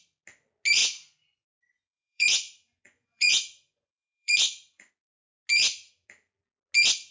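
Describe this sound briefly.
Lovebird calling.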